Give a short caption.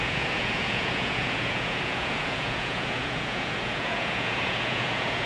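Steady, even hiss with no distinct events, brightest in the upper range and thin in the bass.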